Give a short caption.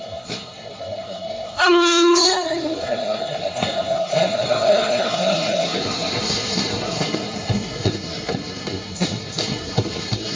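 PKP Intercity ED160 (Stadler FLIRT) electric multiple unit coming through the station.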